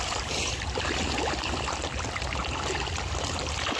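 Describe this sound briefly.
Water splashing and churning as a crowd of fish thrashes at the pond surface among floating feed.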